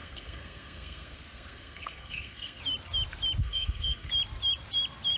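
Ducklings peeping: a run of about ten short, evenly spaced high peeps, three or four a second, starting about halfway through, with a few low bumps underneath.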